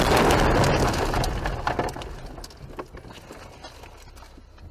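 A car crash heard from inside the dashcam car: a sudden loud impact of crunching and scraping that fades over about two seconds, followed by scattered knocks and rattles.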